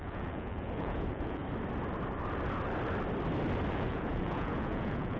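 Steady, loud riding noise from a motorbike on the move: the engine running, with wind rushing over the action camera's microphone.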